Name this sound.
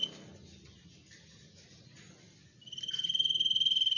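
common iora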